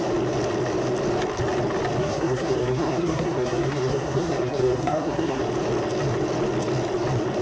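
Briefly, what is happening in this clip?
Steady wind and road noise from a bicycle riding along a street, picked up by a bike-mounted camera's microphone.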